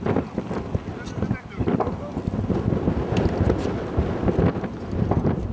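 Wind buffeting the microphone in uneven, rumbling gusts that come in suddenly at the start.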